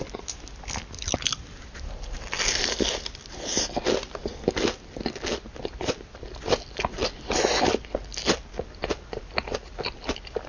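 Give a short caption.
A person eating close to the microphone: repeated crunchy bites and chewing.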